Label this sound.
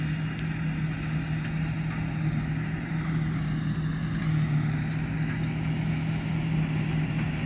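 machine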